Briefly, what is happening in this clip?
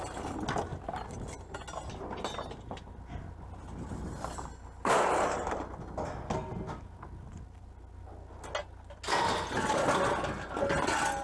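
Scrap metal clanking and crashing as pieces are tossed off a wooden trailer bed onto a scrap pile: several separate loud crashes with quieter rattling and clinking between them.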